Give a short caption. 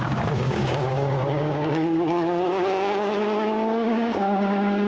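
2018 World Rally Cars' 1.6-litre turbocharged four-cylinder engines under hard acceleration on a tarmac stage. The pitch climbs in quick steps through the upshifts, and several times it drops through braking downshifts with throttle blips, as one car after another passes.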